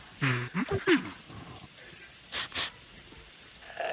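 A man's short wordless vocal sound, a grunt or groan whose pitch bends up and down, about half a second in. It is followed by two brief noisy sounds about two and a half seconds in.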